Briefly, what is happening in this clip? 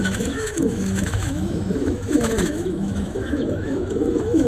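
A loft of domestic pigeons cooing all at once, many low overlapping coos forming a continuous warbling chorus.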